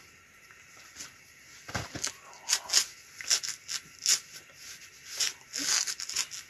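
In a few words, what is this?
clothing rustle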